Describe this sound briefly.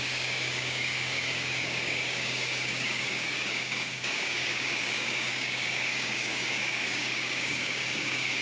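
High-pressure spray wand of a self-serve car wash bay blasting mud and water off the bay floor: a steady, loud hiss with a constant low hum underneath.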